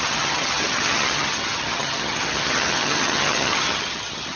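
Ocean surf washing in the shallows, with wind rushing over the phone's microphone: a steady, even hiss that swells slightly in the middle.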